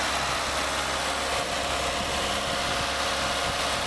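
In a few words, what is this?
tractor engine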